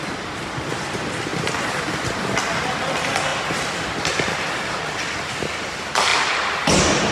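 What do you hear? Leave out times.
Ice hockey play in an echoing indoor rink: skates scraping and sticks and puck clacking on the ice.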